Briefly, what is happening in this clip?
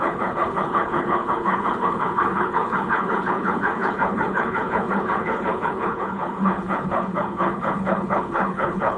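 Steam-locomotive chuffing from an H0 model steam locomotive as it pulls its train.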